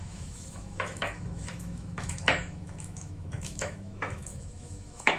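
Steel spoon and ladle clinking against a glass bowl and a stone counter while mashed yam is mixed by hand, with soft squishing: about seven short clinks, the loudest near the end, over a low steady hum.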